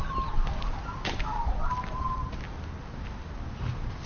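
A bird calling faintly in the background, a thin wavering note over the first two seconds, with a single sharp click about a second and a quarter in.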